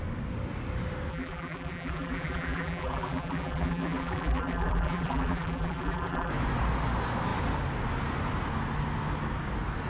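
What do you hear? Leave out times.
City street traffic noise.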